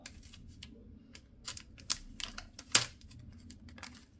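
Paper stickers and planner pages being handled: irregular light clicks, taps and rustles, with one sharper tap about three seconds in.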